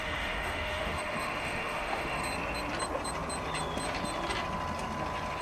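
Steady hiss and hum of a propane grill running with its electric rotisserie motor turning the spit, with faint crackles from the fat in the drip pan.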